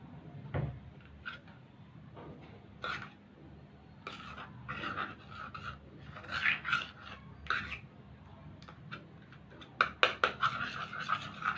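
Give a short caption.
A metal spoon stirring glue and borax activator in a bowl as it thickens into slime.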